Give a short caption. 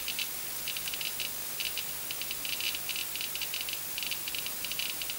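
Geiger counter with a Soviet STS tube clicking fast and irregularly, each click a detected particle. The high count rate comes from a radioactive vintage item measured through a lead shield.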